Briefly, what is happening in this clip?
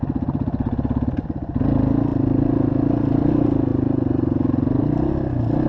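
Yamaha WR250R single-cylinder four-stroke dirt-bike engine heard from a helmet-mounted camera, running under load on a trail. Its pitch holds steady for stretches.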